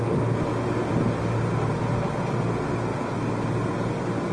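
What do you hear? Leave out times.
A ferry's engine drones steadily under the deck as the boat moves through the water.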